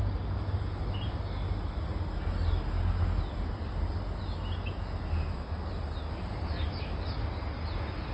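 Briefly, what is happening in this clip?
Outdoor ambience: many short, scattered bird chirps over a low rumble and a steady high hiss.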